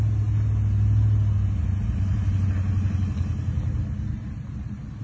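Four-wheel-drive engine running at low revs on a slow crawl over a rutted dirt track: a steady low rumble that fades over the last couple of seconds.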